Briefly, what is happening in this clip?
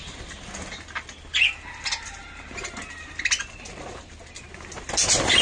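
A flock of budgerigars chirping in short, scattered calls, with wing flapping.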